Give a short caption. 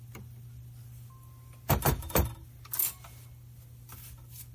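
Sharp metal clicks and clanks of locking pliers (vise grips) being fitted and clamped onto the steel strands of a heavy-duty coil spring, some with a brief ring.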